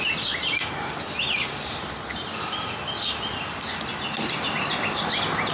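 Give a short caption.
A vehicle passing by.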